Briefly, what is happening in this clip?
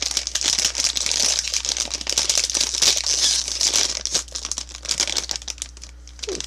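Plastic Twizzlers candy bag crinkling as it is handled and torn open.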